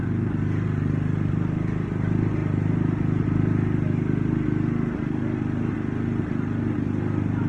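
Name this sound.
lawn mower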